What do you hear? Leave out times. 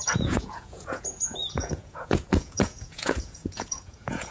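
Husky-type dog making short vocal sounds, among many sharp, irregular steps and knocks on a dirt road.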